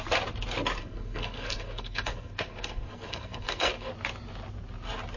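Scratching and scattered clicks of a plastic blister tray being handled as the tape holding it shut is picked at and cut.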